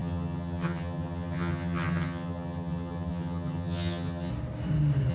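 Steady room hum with a few faint handling noises as a whiteboard marker is passed from hand to hand, and a short sharp hiss-like sound a little after the middle.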